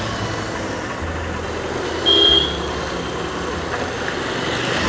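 A motorcycle running along a town road, with a steady engine note and road and traffic noise. A short beep comes about two seconds in, and a simple tune of short notes starts near the end.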